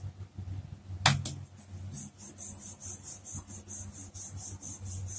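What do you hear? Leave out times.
Wooden rolling pin rolling out a thin round of flour dough on a floured board.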